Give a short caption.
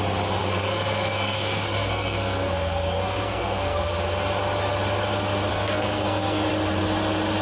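Tracked feller buncher's diesel engine running steadily under load while the machine travels, with a whine that climbs slowly in pitch.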